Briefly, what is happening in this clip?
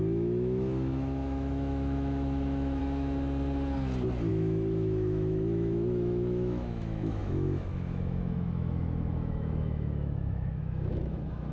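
Honda Biz step-through motorcycle's single-cylinder engine revving up through the gears. The pitch climbs, holds, drops at a shift, and climbs again several times.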